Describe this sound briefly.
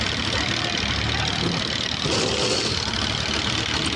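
Engine running steadily with a fast, even beat, driving a clay-brick extruding machine.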